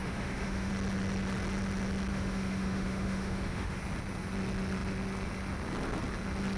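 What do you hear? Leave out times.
Electric motor and propeller of a Multiplex FunCub RC plane, heard close up from a camera on the plane.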